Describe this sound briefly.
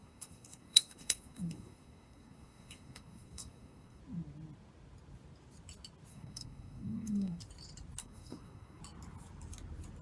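Handling sounds of tatting: scattered sharp clicks and taps of a plastic tatting shuttle and a metal hook, with short low rubbing sounds of thread drawn through the lace.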